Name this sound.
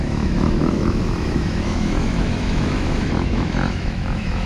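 motorcycle engine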